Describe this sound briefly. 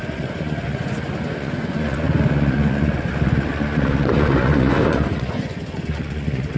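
Mitsubishi Pajero's engine labouring as the 4x4 crawls up a steep rocky slope.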